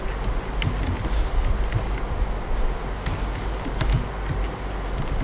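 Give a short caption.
Laptop keyboard typing in scattered, irregular key clicks.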